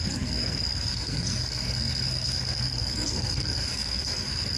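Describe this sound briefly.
Insects trilling in one steady high-pitched buzz that breaks off briefly a few times, with a couple of faint knocks.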